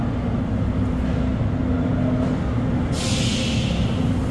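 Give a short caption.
Heavy concrete pump truck's diesel engine running steadily as the truck creeps forward.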